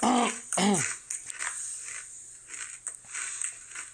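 A man clearing his throat twice in quick succession, two short, loud, pitched vocal sounds in the first second, followed by faint clicks.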